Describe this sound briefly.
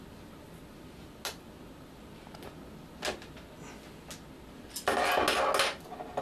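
Brass fittings and pliers clinking and clattering as they are handled: scattered single metallic clicks.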